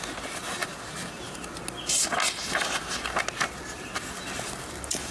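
Pages of a paper picture book being turned and handled: a handful of short rustles and taps, clustered about two to four seconds in, over a faint steady background.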